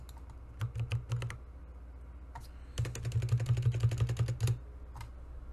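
Typing on a computer keyboard: a few keystrokes about half a second in, then a quick, steady run of typing from about three to four and a half seconds in, as a search is entered.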